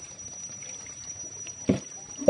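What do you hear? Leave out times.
Water splashing and trickling as climbing perch fingerlings are handled in a wet plastic sorting basket.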